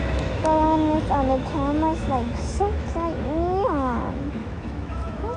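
A child's high voice in short sliding utterances with no clear words, its pitch swooping up and down, with a quick high upward sweep about three and a half seconds in, over a steady low hum.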